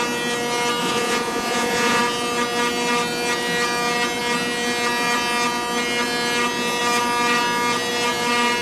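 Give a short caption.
Tesla coil firing: its spark arc makes a loud, steady electric buzz at a single pitch, with a crackle on top.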